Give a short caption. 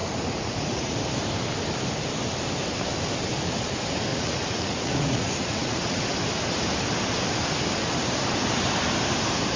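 A fast mountain river rushing over rocks in white-water rapids: a steady, even rush of water.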